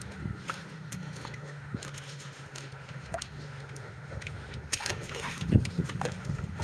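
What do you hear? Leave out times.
Hands splashing and sloshing in shallow water while picking up mussels.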